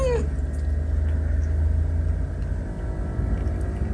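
A cat meowing once, a short call that rises and then falls in pitch, right at the start, over a steady low hum.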